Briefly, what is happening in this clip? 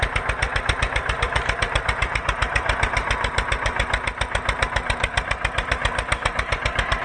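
Eicher 242 tractor's diesel engine running steadily under load while pulling a 16-disc harrow through the soil, with a rapid, even beat of exhaust pulses.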